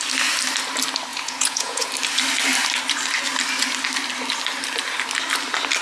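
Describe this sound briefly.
A maltipoo eating wet dog food from a ceramic bowl: wet smacking and lapping as it chews, a quick irregular run of small clicks and slurps that goes on throughout.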